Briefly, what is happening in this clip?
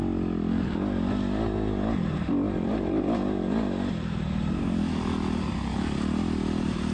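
Honda CRF250RX dirt bike's 250 cc four-stroke single-cylinder engine being ridden hard, its pitch rising and falling over and over with the throttle through the gears.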